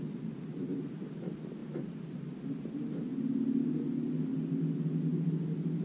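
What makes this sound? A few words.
trolling motor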